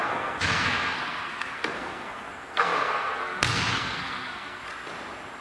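Basketball thudding on the rim and the hardwood court, echoing through the empty gym: two hits close together near the start and two more about two and a half seconds in, each ringing out slowly.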